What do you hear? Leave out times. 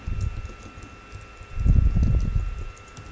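Typing on a computer keyboard: a quick run of light key clicks, broken by several low rumbles.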